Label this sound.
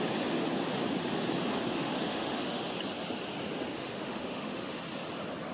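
ocean waves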